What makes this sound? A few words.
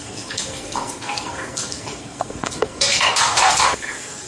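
clatter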